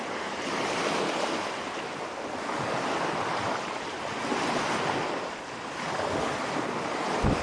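Small waves washing up over a sandy shoreline, a steady rushing hiss that swells and eases every couple of seconds.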